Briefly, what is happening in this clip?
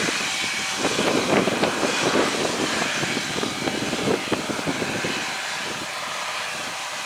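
Eight-tyred John Deere four-wheel-drive tractor running steadily under load while it pulls an air seeder bar and cart at sowing, heard from across the paddock as a continuous engine drone with a faint steady whine.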